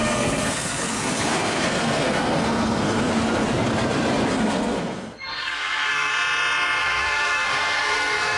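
HO-scale model trains running on the layout, heard as a steady rushing noise. After a cut about five seconds in, a sustained chord of steady tones sounds, like a diesel locomotive horn.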